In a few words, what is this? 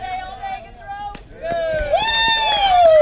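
softball bat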